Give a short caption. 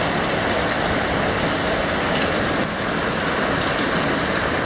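Heavy rain pouring steadily, a loud, dense, even hiss.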